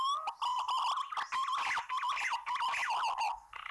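Green pigeon (punai) lure call, loud: a whistle that rises at the start, then a run of quick wavering, warbling whistled notes that stop a little before the end, followed by a brief rougher burst.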